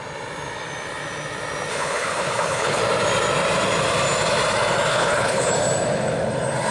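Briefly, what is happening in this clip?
Radio-controlled scale model helicopter flying past: steady rotor and drive noise with a high whine that slides up and down in pitch, growing louder as it passes low.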